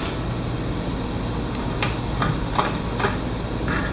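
A few faint, short clicks and taps from hands handling the ozone generator's tubing and clamps, starting about halfway through, over a steady low hum.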